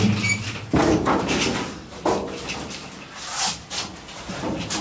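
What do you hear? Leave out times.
Steel pickup truck bed being pushed and slid off its frame: repeated clunks, bangs and metal scraping at irregular moments, with low straining voices in between.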